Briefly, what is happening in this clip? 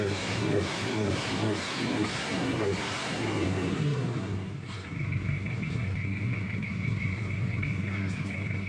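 Toyota 1C four-cylinder diesel engine running on a stand with its intake ports open.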